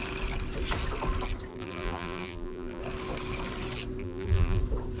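Spinning reel being cranked through a slow retrieve: a steady mechanical whir with a humming tone from its gears and small clicks. Water and wind rumble lie underneath, with a louder low buffet about four and a half seconds in.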